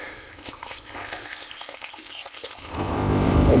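Water running in a levada irrigation channel, faint at first. About three seconds in, a louder, steady low rushing noise sets in.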